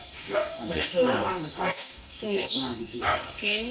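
A dog barking and whining in a string of short calls, with a couple of sharp, high squeals about halfway through.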